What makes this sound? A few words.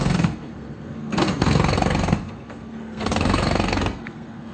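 hydraulic hammer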